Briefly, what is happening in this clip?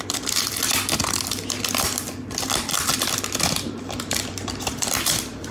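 Trading-card pack wrapper being torn open and crinkled by hand.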